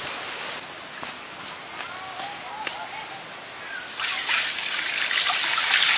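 Water poured from a pot and splashing loudly for about two seconds near the end. Before that, a faint trickle and a few bird chirps.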